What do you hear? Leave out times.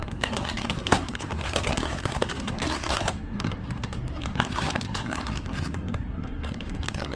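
Handling of a cardboard graphics-card box, with scattered taps and scrapes.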